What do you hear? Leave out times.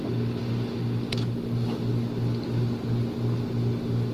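Room tone: a steady low hum with a slight regular pulse.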